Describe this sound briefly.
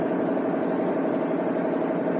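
A steady mechanical hum with a faint held tone, unchanging throughout.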